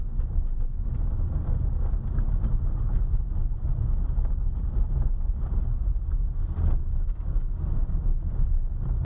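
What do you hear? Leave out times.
A car driving on a gravel road, heard inside the cabin: a steady low rumble of tyres on loose gravel, broken by frequent small knocks and rattles as the car goes over bumps.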